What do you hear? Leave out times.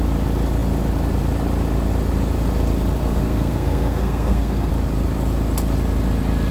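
ATV engine running at a steady pitch while driving through fresh snow to break a trail.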